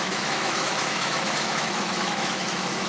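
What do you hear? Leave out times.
Wrecker crane truck's engine idling steadily and loudly, with no change in speed.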